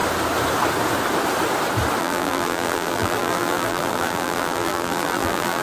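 A steady, even hiss of background noise, with a few faint low thumps.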